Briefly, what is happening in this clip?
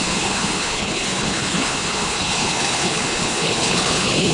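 Greenmax N-gauge model trains, Meitetsu 3100 series sets coupled together, running on the layout track: a steady motor hum and wheel noise that grows louder as the train comes near.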